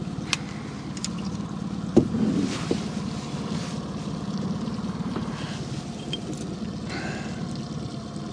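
Outboard motor running steadily at low speed, a low even hum. A few sharp clicks and knocks, the loudest about two seconds in.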